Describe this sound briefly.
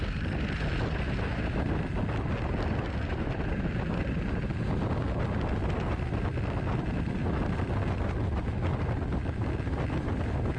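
Wind rushing over the microphone of a camera on a moving motorcycle, with the motorcycle's engine running underneath and its pitch rising and falling a little as it rides.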